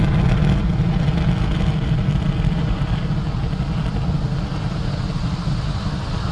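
Falcon 9 first stage's nine Merlin 1D engines heard from the ground during ascent shortly after liftoff: a deep, steady rumble that slowly grows fainter as the rocket climbs away.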